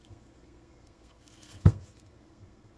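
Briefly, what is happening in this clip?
Gloved hand mixing thick pakora batter in a stainless steel bowl: soft wet squelching and stirring.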